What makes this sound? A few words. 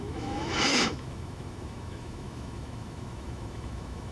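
room tone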